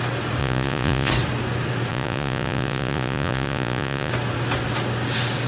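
A steady low hum, with a sharp click about a second in and a short hiss near the end.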